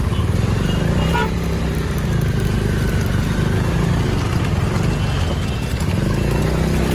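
Motorcycle engine running steadily while riding through town traffic, with road and wind noise and other motorbikes and cars around.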